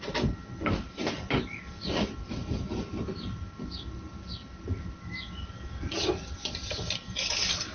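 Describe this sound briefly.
Cut beech boards being slid and butted together on a workbench: a few light wooden knocks.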